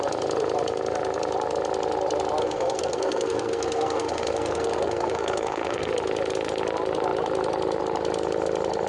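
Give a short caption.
An engine running steadily at a constant pitch.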